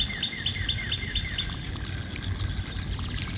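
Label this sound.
bird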